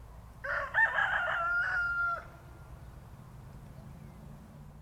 Les coqs se répondent dans les poulaillers du coin. Au pieds de la colline de Tresserve.
France métropolitaine, France, 27 August 2022